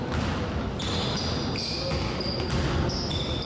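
Basketball play on a hardwood court: sneakers squeaking sharply many times over as players run and cut, with the ball being dribbled.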